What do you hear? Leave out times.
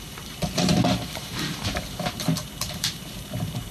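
Small clicks and taps from handling a metal GK connector shell and a small screwdriver.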